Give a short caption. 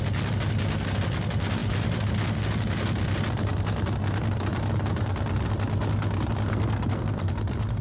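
Drag boat engine running steadily with a loud, even, low drone that holds the same pitch throughout.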